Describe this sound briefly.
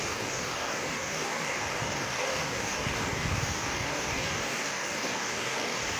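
Small waterfall splashing down a granite rock cleft: a steady rush of falling water, with a few brief low rumbles.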